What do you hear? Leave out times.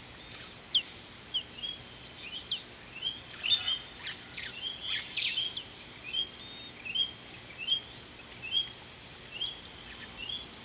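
Steady, high-pitched insect drone with many short bird chirps and calls over it.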